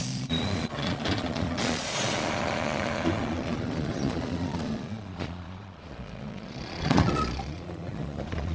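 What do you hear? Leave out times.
Rear-loader garbage trucks at work: engines running, rising and falling as cart tippers dump carts into the hoppers.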